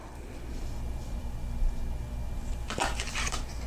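Oracle cards being handled: a click at the start, then a quick cluster of sharp card snaps and taps about three seconds in as the next card is drawn, over a faint steady hum.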